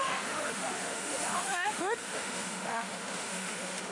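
Short bursts of talk, with a one-word question about two seconds in, over a steady rushing hiss.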